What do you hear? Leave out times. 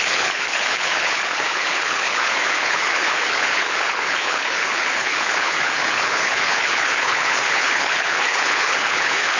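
Audience applauding.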